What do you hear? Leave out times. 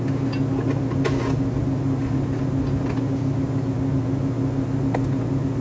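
Steady low machine hum.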